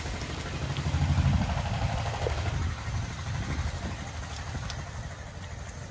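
Rotary melting furnace running with a steady low rumble as it pours molten iron into a hand ladle. The rumble swells a little about one and a half seconds in, then eases.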